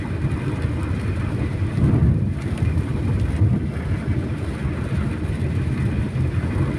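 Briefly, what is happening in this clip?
Steady road and tyre noise of a car at highway speed on a wet road, heard from inside the cabin as a constant low rumble.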